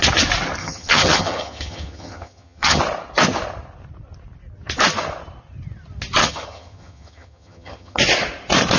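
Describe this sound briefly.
Pistol shots fired during a practical shooting course of fire.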